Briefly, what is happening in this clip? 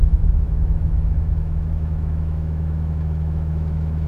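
Truck engine and road rumble heard inside the cab as a steady low hum.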